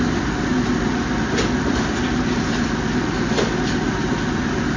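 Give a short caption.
Steady low hum of a running appliance.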